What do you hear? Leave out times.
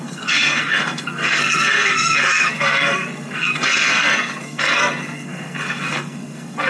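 Squeaking and squealing in about six separate strokes as a long-handled roller is pressed and pushed along a plastic-wrapped pipe liner, working epoxy through the liner to wet it out.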